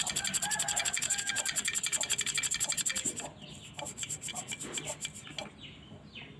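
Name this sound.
toothbrush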